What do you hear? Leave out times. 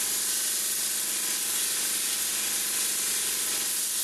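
Grizzly 2x42 belt grinder with a 120-grit belt running.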